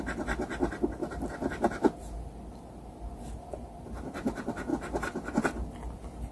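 Coin scraping the scratch-off coating from an instant lottery ticket: two faint runs of quick scratching strokes, about two seconds each, with a pause between them.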